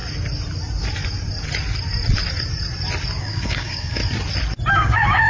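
Steady high-pitched chirring of insects, with the low rustle of footsteps on a path. Near the end a rooster starts crowing.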